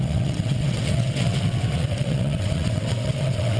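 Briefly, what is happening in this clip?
Steady low rumble from a GoPro Hero HD's microphone, muffled inside its sealed case.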